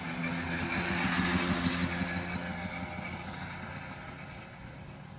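Small scooter engine running at a fairly steady pitch, growing louder about half a second in and then easing off.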